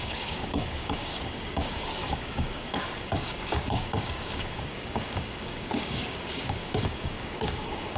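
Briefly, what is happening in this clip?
Pen stylus tapping and stroking on the glass screen of a Wacom Cintiq 27 QHD Touch pen display as brush strokes are painted.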